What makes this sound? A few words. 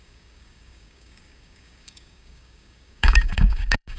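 camera handling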